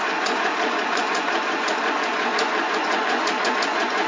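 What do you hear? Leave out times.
Philco PMC16 BP domestic electric sewing machine running steadily, stitching a dense zigzag with a fast, even clatter of the needle mechanism.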